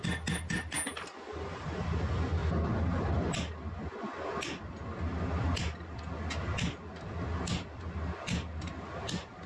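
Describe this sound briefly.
Hand hammer striking a red-hot bloomery steel bar on an anvil: sharp metallic blows in quick runs of about eight to ten.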